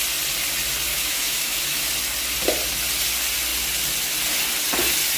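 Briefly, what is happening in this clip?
Chopped tomatoes, shallots and green chillies sizzling in hot oil in a nonstick frying pan.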